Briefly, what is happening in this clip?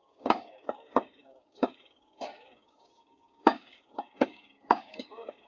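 Butcher's cleaver chopping beef on a wooden log block.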